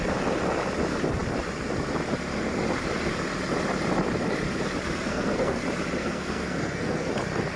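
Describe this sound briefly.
Motorcycle engine running steadily while riding along, with wind buffeting the microphone.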